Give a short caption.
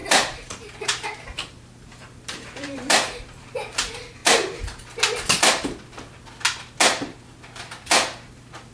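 Nerf foam-dart blasters firing and darts smacking surfaces.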